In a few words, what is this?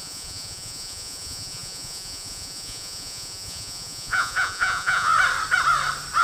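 peacock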